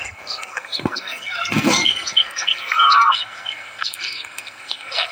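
Small birds chirping and calling against outdoor background noise, with a short trilling call about two and a half seconds in and a brief burst of noise about one and a half seconds in.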